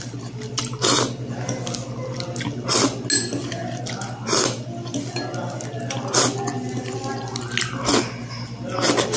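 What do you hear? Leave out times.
Close-up eating sounds: chewing and biting on a forkful of instant noodles with egg, with many short mouth clicks, over a steady low hum.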